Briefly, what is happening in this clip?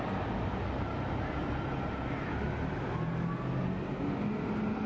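City transit buses running through an intersection over steady street traffic: one bus pulls away.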